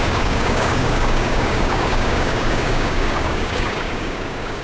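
Outdoor ambience of trickling water: a steady hiss with faint scattered ticks, fading out near the end.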